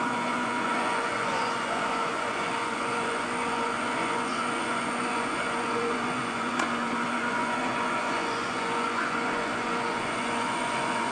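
Electric meat grinder's motor running with a steady hum under load, forcing kibbeh dough of soaked bulgur and lean ground veal through the mincing plate.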